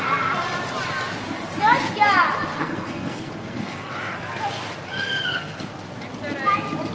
Nida, Lithuania - Between two playgrounds
Recordist: Tornike Thutsishvili
Description: The recorder was placed between to playgrounds. Children playing and screaming. Recorded with ZOOM H2N Handy Recorder.